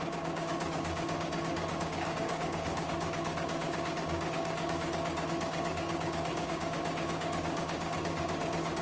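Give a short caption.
CNY E900 computerised embroidery machine running steadily, stitching out a test design at an even speed, smoothly and without trouble.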